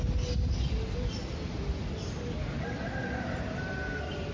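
A bird's drawn-out call lasting about a second and a half, starting near the middle, with short high chirps of small birds before and after it over a low rumble.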